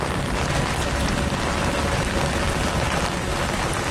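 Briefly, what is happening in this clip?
Steady rain falling on pavement and gravel.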